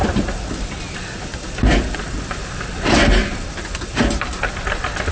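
Knocks and clatter of a portable tankless water heater's case against its mounting screws and the door panel as it is hung in place: a sharp knock about two seconds in, a longer clatter about a second later, and a lighter knock after that.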